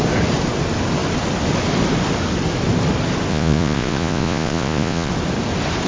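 Strong storm wind rushing over the microphone, a steady noise that swells and eases slightly in gusts: the strong winds just behind a tornado that has passed barely to the south.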